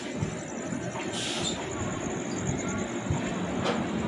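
Mewar Express passenger train running on the track: steady rumble of wheels on rail, with a brief hiss about one and a half seconds in and a sharp click near the end.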